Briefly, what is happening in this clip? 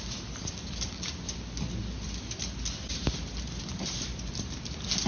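Dachshund giving two drawn-out low vocal calls to demand attention.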